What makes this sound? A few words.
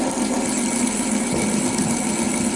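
fidget spinner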